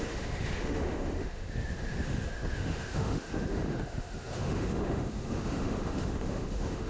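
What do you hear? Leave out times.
Yamaha Ténéré 700 motorcycle's parallel-twin engine running under way, heavily mixed with wind buffeting the microphone.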